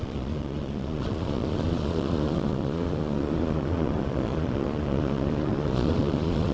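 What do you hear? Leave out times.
Ocean surf breaking and washing up a sandy beach, a steady rush that swells and eases slowly, with wind buffeting the microphone.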